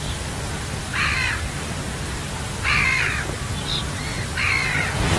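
A crow cawing three times, one call about every second and a half.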